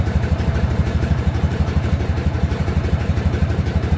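1963 BMW R60/2's flat-twin boxer engine idling steadily with an even low pulse, with the clutch lever pulled in.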